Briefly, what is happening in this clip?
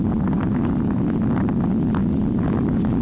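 Wind buffeting the microphone of a body-worn action camera while skiing downhill, a loud steady rumble, with the irregular hiss and scrape of skis sliding on packed snow.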